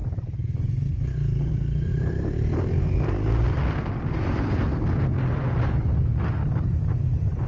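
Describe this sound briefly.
Single-cylinder dirt bike engine running under way on a rough dirt track, its revs rising and falling, with wind buffeting the microphone.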